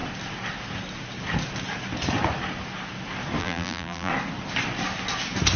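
A Shiba Inu moving about, with scattered light taps and knocks and a few faint dog noises.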